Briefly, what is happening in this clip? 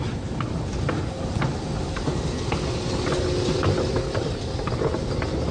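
Escalator running: a steady mechanical rumble with irregular clicks.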